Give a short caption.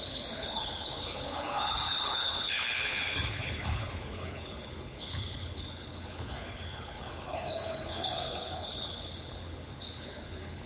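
Pickup basketball game on a hardwood gym floor: a ball bouncing, sneakers squeaking and players calling out, echoing in the large hall.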